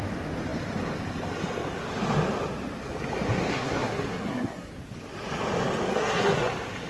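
Sea waves washing on a beach, with wind rumbling on the microphone. The wash swells and eases every couple of seconds, with a brief lull about four and a half seconds in.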